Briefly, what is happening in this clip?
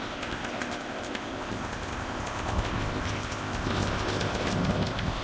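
Heavy rain and a bicycle's tyres on wet asphalt, with wind rumbling on the microphone.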